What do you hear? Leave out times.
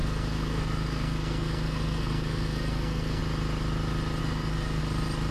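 Small engine of a LUKAS hydraulic rescue-tool power unit running at a steady speed, driving the pump for the hydraulic cutter, with a constant low hum.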